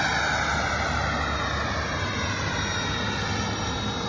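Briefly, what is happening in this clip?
Freewing F-86 Sabre RC jet's electric ducted fan whining in flight.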